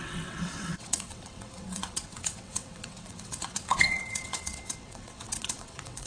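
Typing on a laptop keyboard, a run of light key clicks. About four seconds in, a smartphone's message alert sounds: a brief chime held on one tone for about a second.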